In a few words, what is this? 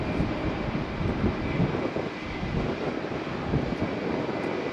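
jet engine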